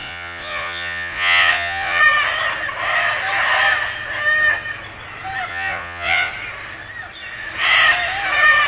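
A flock of birds calling: many short, overlapping calls that bend up and down in pitch, swelling and fading several times.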